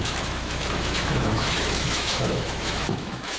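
Thin Bible pages being leafed through and turned: a papery, crackly rustle with quick flicks, busiest about halfway through.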